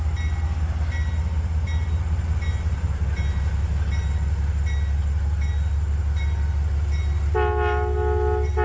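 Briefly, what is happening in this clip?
Amtrak GE Genesis diesel locomotive approaching with a steady low engine rumble.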